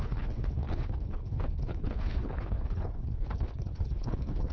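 Cessna 172's engine and propeller running with a steady low rumble, with wind buffeting the microphone.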